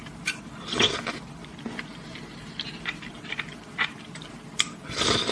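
Eating sounds: a spoon clicking and scraping in a paper cup of soft tofu pudding, with chewing and slurping. Two of these sounds are louder, one about half a second in and one near the end.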